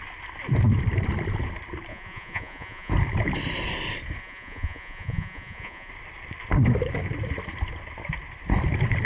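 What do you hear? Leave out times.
A scuba diver breathing through a regulator underwater.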